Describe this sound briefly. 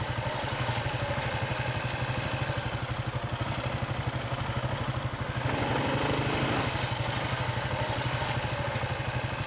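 Motorcycle engine running steadily as the bike is ridden along.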